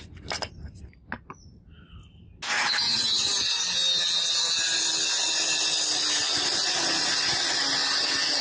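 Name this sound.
angle grinder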